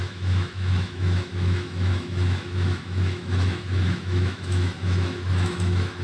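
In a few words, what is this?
hum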